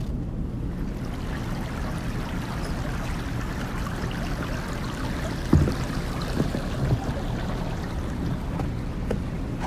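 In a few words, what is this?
creek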